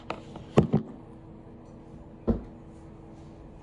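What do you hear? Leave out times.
Clicks and knocks of small objects being handled.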